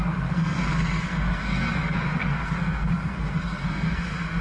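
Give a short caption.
Ice hockey play in an indoor rink: skates scraping on the ice over a steady low hum, with a few sharp clacks.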